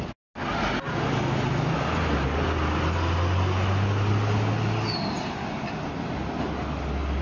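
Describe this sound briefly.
Street traffic at the roadside: heavy diesel vehicles and motorcycles passing close.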